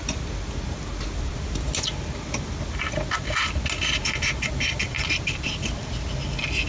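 Small scissors cutting a slit in a leathery ball python egg, heard as faint scattered snips and clicks, with one sharper click a little over one and a half seconds in.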